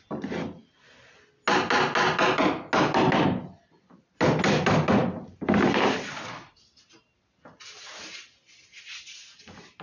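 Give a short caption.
Tongue-and-groove cedrinho ceiling boards knocking and clattering against each other and the wooden jig as they are pushed into place by hand. The knocks come in quick runs, with three louder bursts and quieter scattered knocks between them.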